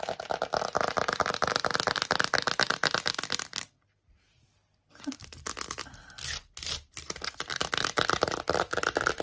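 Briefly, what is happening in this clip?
Fast tapping and scratching with long false fingernails on a plastic phone case, a rapid run of clicks.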